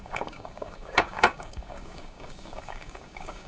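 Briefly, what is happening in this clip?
A person chewing stir-fried pork skin close to the microphone.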